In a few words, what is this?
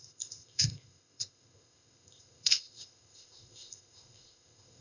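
cutlery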